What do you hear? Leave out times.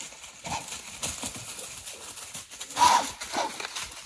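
White-tailed bucks fighting in dry fallen leaves: hooves scuffle and crunch through the leaves amid rapid clicks and clacks of the struggle.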